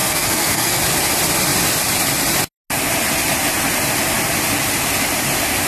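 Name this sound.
stream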